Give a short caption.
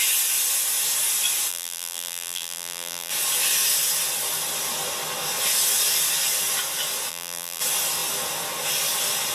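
Tomato slices hitting a hot oiled wok.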